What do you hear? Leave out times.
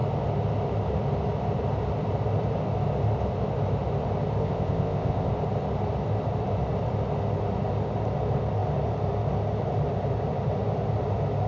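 TIG welding the root pass on stainless steel pipe, with a fume extractor drawing air through a hood just above the joint: a steady, unbroken rumble of rushing air over the quiet arc.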